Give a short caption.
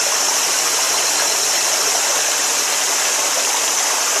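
A small stream babbling steadily, with a steady high-pitched chorus of cicadas over it.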